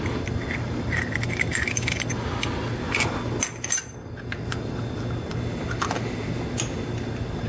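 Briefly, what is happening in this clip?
Light metallic clinks and clicks of removed Cummins fuel injectors and hand tools being handled, at irregular times.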